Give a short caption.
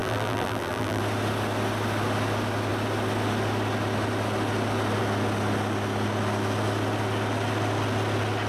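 Heavy diesel engine of a Link-Belt Mantis crawler crane running steadily as the crane travels on its crawler tracks.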